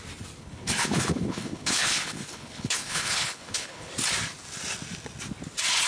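A hoe chopping into wet sandy mud and turning it over, with about five thudding, scraping strokes roughly a second apart.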